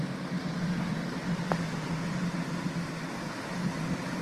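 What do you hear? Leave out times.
Jet ski engine running at low speed.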